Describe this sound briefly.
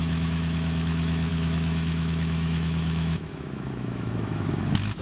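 Avro 504 biplane's rotary engine running on the ground.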